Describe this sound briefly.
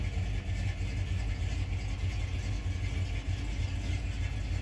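The 302 V8 of a 1984 Ford F-150, built to about 340 hp, idling steadily with a low rumble.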